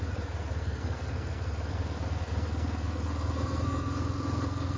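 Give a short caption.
BMW R1150R's boxer-twin engine started.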